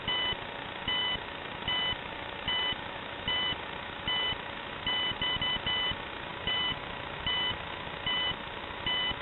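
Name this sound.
drone buzzer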